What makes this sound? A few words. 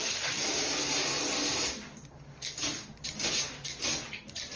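water gun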